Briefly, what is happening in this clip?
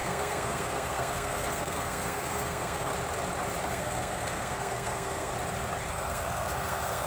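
Sugarcane harvester running as it cuts through standing cane: steady engine and machinery noise with a faint whine, and an occasional sharp knock.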